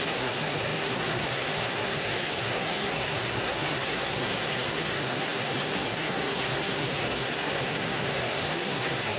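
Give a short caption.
Steady rush of flowing water, an even noise that does not change.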